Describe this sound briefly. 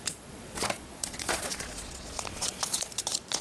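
Waxed-paper trading-card pack wrapper being torn open and crinkled by hand.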